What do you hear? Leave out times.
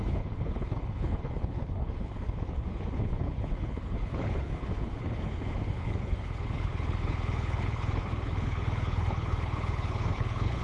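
Motorcycle engine running under way, heard from the rider's seat with steady road noise.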